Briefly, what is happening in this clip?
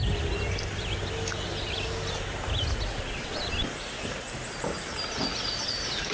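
Outdoor ambience with faint birdsong, broken by a few sharp clinks and knocks of dishes being set down on a floor cloth.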